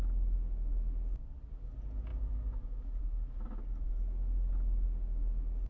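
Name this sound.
car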